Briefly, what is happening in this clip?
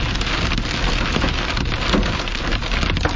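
Heavy rain hitting a moving vehicle's roof and windshield, heard from inside the cabin as a dense, steady hiss full of small drop impacts, over a low road and engine rumble.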